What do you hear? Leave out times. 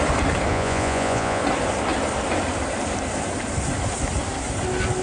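British Rail Class 47 diesel locomotive running past and moving away, its Sulzer twelve-cylinder diesel engine rumbling and slowly easing off as it recedes.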